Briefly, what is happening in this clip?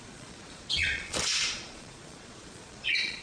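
Budgerigars chirping.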